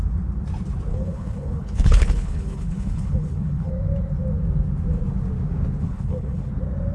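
White-winged doves cooing in a low, wavering run of notes. About one and a half seconds in there is a brief loud flutter, as of a dove's wings taking off.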